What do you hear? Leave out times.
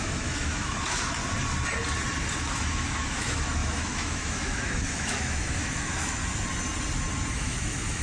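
Tsugami BS20A-V Swiss-type CNC lathe running: a steady low machine hum with scattered short clicks.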